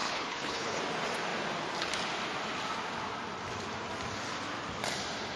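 Ice hockey game in a rink: a steady wash of skates on ice and arena hubbub, broken by several sharp knocks of sticks and puck, about one and a half seconds in, then twice near the end.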